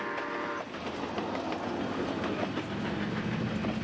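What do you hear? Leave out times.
Passenger coaches of a steam-hauled train rolling past close by, their wheels clicking over the rail joints; the last car goes by and the sound eases as the train pulls away.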